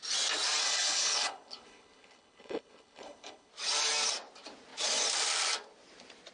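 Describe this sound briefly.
Cordless drill driving screws through a sheet-metal panel into a wooden frame, in about eight separate runs with short pauses between.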